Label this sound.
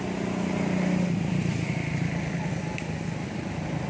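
vehicle engine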